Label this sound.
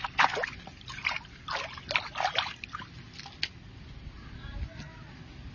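fish splashing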